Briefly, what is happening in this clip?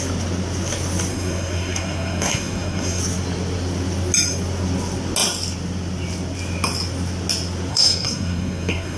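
Hands separating and rolling thin lumpia wrappers on a plate: about six sharp little clicks and taps, scattered and irregular, over a faint steady hum.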